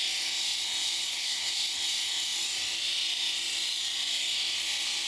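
Electric epilator running with a steady high-pitched buzz as it is worked over the skin of a leg, plucking out the hairs.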